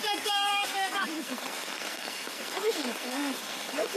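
Steady rain falling, with a girl's high voice in the first second or so.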